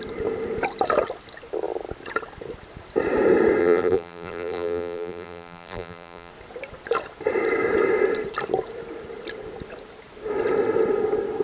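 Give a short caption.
A snorkeler breathing through the snorkel tube.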